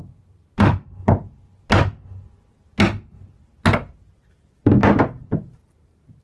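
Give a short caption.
Wooden mallet striking a chisel held upright on a small block of wood, to split it. Two light taps come first.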